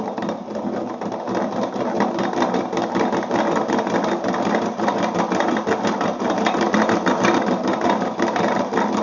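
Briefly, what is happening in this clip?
Bajaj CT 100 crankshaft turned by hand through its connecting rod, its main bearings giving a continuous fast rattling grind that grows slightly louder as it goes on. The mechanic reads the noise as worn crankshaft bearings that need replacing.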